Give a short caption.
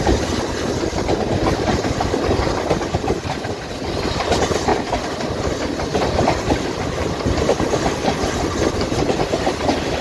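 Heritage railway passenger coaches running along the line: a steady rumble of wheels on the track with an irregular clatter.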